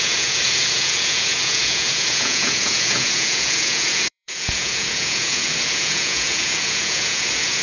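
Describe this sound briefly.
Pork belly slices sizzling steadily on a hot grill pan.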